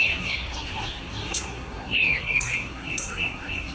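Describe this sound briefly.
Female eastern bluebird chattering.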